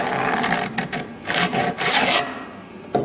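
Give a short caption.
Ballpoint pen scratching marking lines onto a pine timber blank along a steel square, with the square rubbing and knocking on the wood.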